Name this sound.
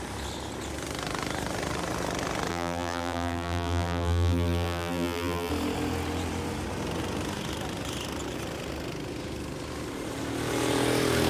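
go-kart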